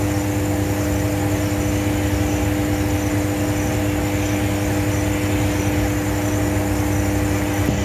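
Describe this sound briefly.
Steady low electrical hum from high-voltage substation equipment, with insects chirping in a fast repeating pattern over it.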